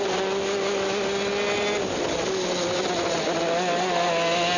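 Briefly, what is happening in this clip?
TM K9C 125 cc two-stroke shifter-kart engine at racing speed. Its note rises as it accelerates and drops sharply several times as the kart shifts gear and slows for corners.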